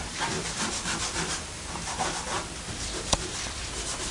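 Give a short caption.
Short, repeated scratching strokes of a drawing tool on a wall as lines are sketched by hand.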